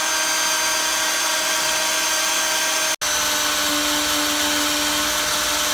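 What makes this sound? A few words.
drill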